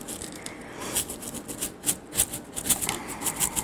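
Plastic multi-compartment sprinkle shaker being shaken over iced sugar cookies, with small heart sprinkles rattling inside it and pattering out. The rattles are faint, quick and irregular, and start about a second in.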